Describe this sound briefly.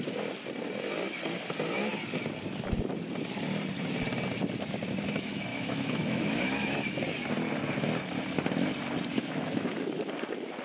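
Classic trials motorcycle engine pulling a rider up a rough section, the revs rising and falling as the throttle is worked.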